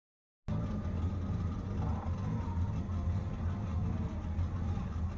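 Silence for under a second, then a Volkswagen Golf GTI Mk7's 2.0 TSI turbocharged four-cylinder, fitted with an APR intake, running steadily at low revs, heard from inside the cabin.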